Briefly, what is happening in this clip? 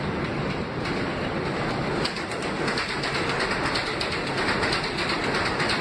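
New York City subway train of R160 cars running past on elevated track: wheels clattering and rumbling on the rails.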